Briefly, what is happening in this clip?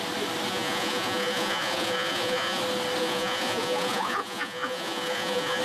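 Vacuum cleaner running with a steady whine, its hose nozzle drawn over a Labrador retriever's coat to groom it. The sound dips briefly.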